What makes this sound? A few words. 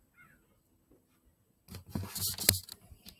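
crow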